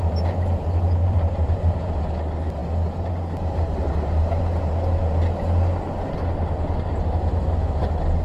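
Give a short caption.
Heavy diesel engine of earthmoving machinery running steadily with a deep, even drone.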